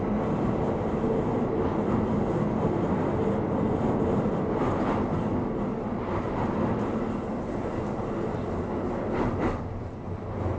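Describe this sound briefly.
Toei 5500 series electric train heard from inside the car, pulling away.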